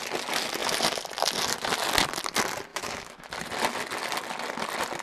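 Thin clear plastic bag crinkling continuously as hands open it and pull out a bundle of black power-supply cables.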